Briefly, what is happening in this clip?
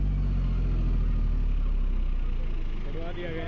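John Deere 5105 tractor's three-cylinder diesel engine running hard with the tractor in soft sand.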